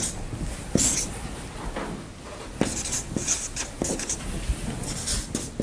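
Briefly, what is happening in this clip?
Felt-tip marker drawing and writing on flipchart paper: a run of short, irregular scratching and squeaking strokes as lines are drawn and words written, fairly faint.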